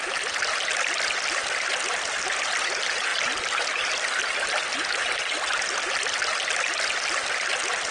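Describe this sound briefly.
Aquarium bubbling: a dense, steady stream of small bubbles popping and trickling, without pause.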